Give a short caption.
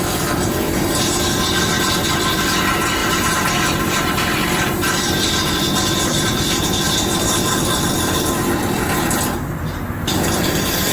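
Steady, loud machinery noise.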